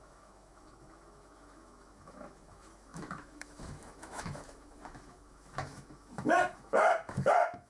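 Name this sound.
dog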